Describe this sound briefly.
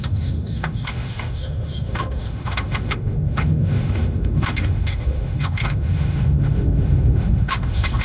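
Scattered light metallic clicks and clinks of bolts and hand tools being handled and fitted at a motorcycle engine's oil pump.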